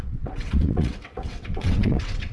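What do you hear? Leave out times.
Clicks, taps and knocks of hand work with a hand tool on metal parts at the front of a tractor.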